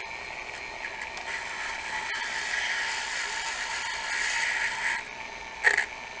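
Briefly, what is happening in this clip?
Dremel 4300 rotary tool running with a steady whine, its small abrasive drum scraping against enamelled wire in repeated short bursts as it strips the enamel off.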